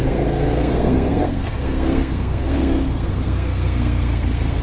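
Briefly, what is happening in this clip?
KTM 1190 Adventure R's V-twin engine running on the move, its note rising and falling several times as the rider accelerates and shifts gears.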